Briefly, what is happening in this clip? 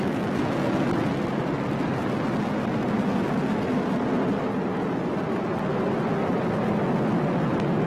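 Atlas V N22 rocket's RD-180 first-stage engine and two solid rocket boosters in flight, a steady low rumble.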